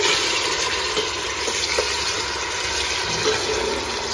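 Pieces of bone-in mutton sizzling as they go into hot oil in a cooking pot, a steady hiss that jumps up just after the start, with a few short knocks as more pieces drop in.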